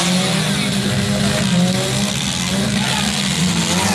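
Engines of several compact demolition derby cars running and revving together, a steady loud drone with pitch rising and falling as they accelerate.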